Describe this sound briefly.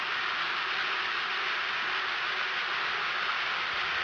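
Battery-powered Plarail toy trains running on plastic track: a steady mechanical whir and rattle of the small motors and wheels.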